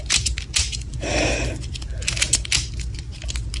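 Miniature GAN 330 keychain cube being turned between the fingers: its small plastic layers give a few faint, sharp clicks, spaced irregularly, with a soft brush of handling noise between them.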